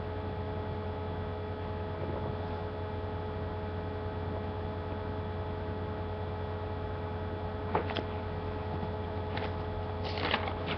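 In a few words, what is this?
electrical hum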